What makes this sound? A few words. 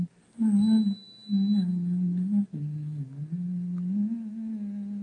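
humming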